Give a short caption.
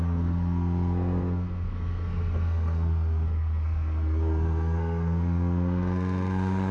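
Exhaust of a decat Mazda MX-5 NB's four-cylinder engine (catalytic converter removed), heard at the tailpipe while driving.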